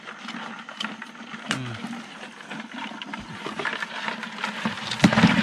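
Bamboo tube crab trap being handled and tipped over a plastic bucket: scattered knocks and scrapes of the bamboo, growing louder and denser near the end.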